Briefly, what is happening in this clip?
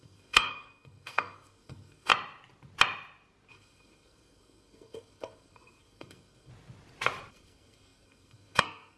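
Chef's knife slicing a green apple on a wooden cutting board: crisp cuts, each ending in a knock of the blade on the board.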